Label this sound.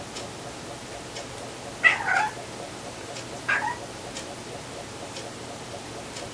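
cat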